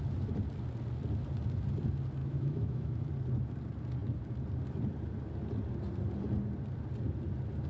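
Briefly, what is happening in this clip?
Steady low rumble inside a car's cabin: the engine running and tyres on a rain-wet road, with rain on the car.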